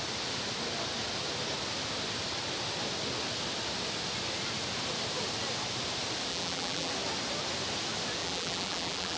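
Cascading waterfall pouring over rock ledges: a loud, steady, even rush of falling water.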